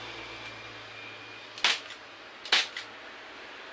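Staple gun firing twice, two sharp snaps just under a second apart, the second followed by a lighter click, as staples are driven to fix a vinyl seat cover onto a motorcycle seat's plastic base. A steady low hum runs underneath until just before the first shot.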